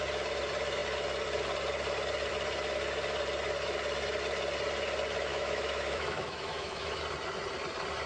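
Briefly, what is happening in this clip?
Boat engine of a long-tail canal boat running steadily under way, its note shifting a few times.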